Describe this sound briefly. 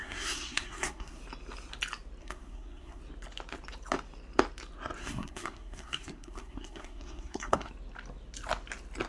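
Close-up eating of buffalo wings: wet chewing and smacking with irregular sharp bite clicks, as meat is pulled off the bone.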